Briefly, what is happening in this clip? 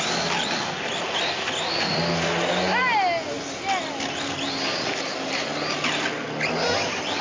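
1/5-scale radio-controlled buggy driving on asphalt, its motor revving up and down repeatedly, with voices over it.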